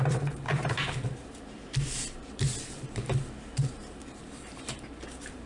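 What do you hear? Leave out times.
Tarot cards being handled and laid down on a table: a run of quick flicks and taps.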